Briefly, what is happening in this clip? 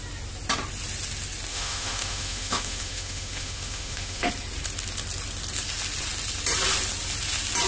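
Food frying and sizzling in hot oil in a metal wok while a metal spatula stirs and scrapes it, with sharp clinks as the spatula hits the pan.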